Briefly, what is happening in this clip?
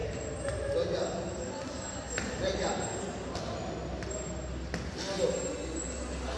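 Boxing gloves striking focus mitts in punches that land at irregular intervals, some singly and some in quick pairs.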